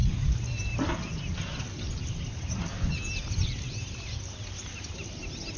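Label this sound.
bird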